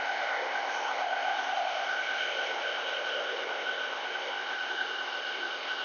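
E217-series electric commuter train moving slowly alongside the platform, its traction motors and inverter giving a steady whine of several layered tones over the rumble of the running gear.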